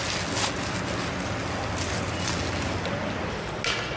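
Steady outdoor street background noise with a low hum, broken by a few light clicks and one sharp click near the end.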